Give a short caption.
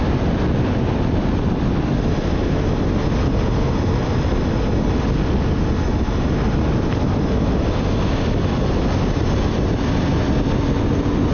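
Motorcycle riding at speed, wind buffeting the helmet microphone over the steady note of the Honda CB750 Hornet's parallel-twin engine.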